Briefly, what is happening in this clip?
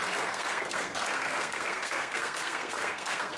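A group of people applauding, many hands clapping together in steady, continuous applause.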